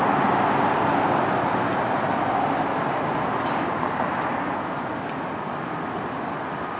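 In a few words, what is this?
vehicle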